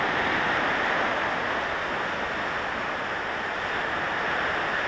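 Steady, loud rush of water along a waterslide during a ride, with no breaks or separate splashes.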